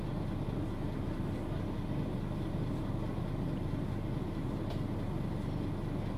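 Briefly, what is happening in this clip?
Steady running noise heard inside a Mercedes-Benz O530 Citaro G Facelift articulated city bus on the move: diesel engine drone and road rumble with a steady hum.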